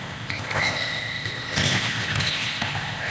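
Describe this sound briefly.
Many volleyballs being struck by hands and forearms and bouncing on a hard sports-hall floor, in an echoing gym, with short sneaker squeaks now and then.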